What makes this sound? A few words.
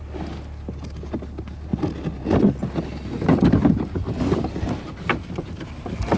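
wooden stakes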